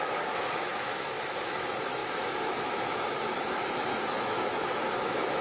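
Small model jet turbine engine running steadily: a loud, even rush of exhaust with a faint high whine over it.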